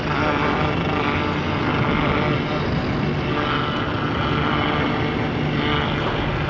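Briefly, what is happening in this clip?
Crane engine running steadily under load while it holds and lowers a suspended sculpture, an even engine sound with no change in pitch.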